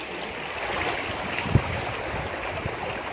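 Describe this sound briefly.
Seawater washing and surging among shoreline boulders: a steady rushing hiss that swells a little now and then.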